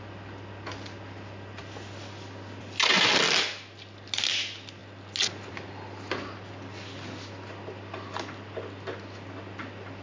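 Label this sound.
adhesive tape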